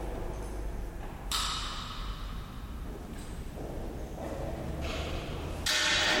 Maribor, Sv. Marija church - St.Mary parish, church ambience
inside Sv.Marija church
(SD702 Audio Technica BP4025)
31 July 2012, 12:20